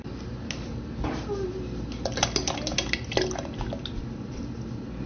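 Marinara sauce poured from a carton into a pot of water and chopped vegetables, splashing and plopping in a quick cluster of wet splats through the middle, with a couple of sharp knocks before it.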